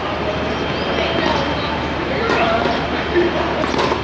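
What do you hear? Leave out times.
Tennis balls struck by rackets and bouncing on a hard court during a rally.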